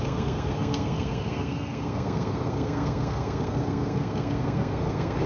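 Fishing boat's engine humming steadily at idle, with wind and water noise under it and a few faint ticks.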